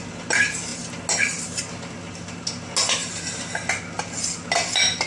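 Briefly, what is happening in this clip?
Steel spoon scraping and knocking against a steel pot while scooping out thick set curd (dahi), in sharp clinks.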